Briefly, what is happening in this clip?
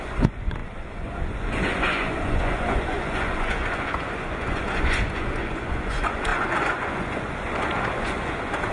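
Strong gusty wind with rain, buffeting the microphone.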